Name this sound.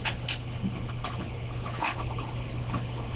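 washing machine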